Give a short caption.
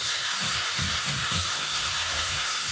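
Battery-powered sonic scrubber brush buzzing steadily as its vibrating head scrubs the base of a kitchen mixer tap.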